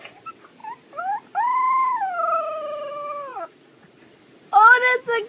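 Husky puppy howling: a short rising whimper, then one long, thin howl that slides slowly down in pitch and breaks off, and after a brief pause a quick run of short howling calls near the end.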